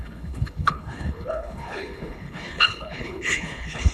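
A young woman laughing and giving short, high-pitched squeals, the loudest about three seconds in, with a few sharp clicks mixed in.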